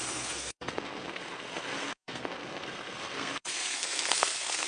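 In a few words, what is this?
rain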